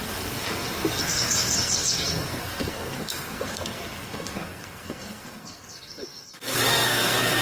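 Birds chirping over a quiet outdoor background. About six and a half seconds in, a cellulose insulation blowing machine starts suddenly: a loud, steady rush of air with a high whine as cellulose is blown through the hose to dense-pack the test box.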